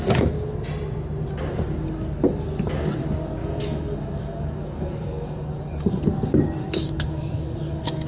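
Parts of a disassembled angle grinder being handled: scattered clicks and knocks as the plastic motor housing and the armature are turned in the hand and touched against each other, loudest at the very start and about six seconds in, over a steady low hum.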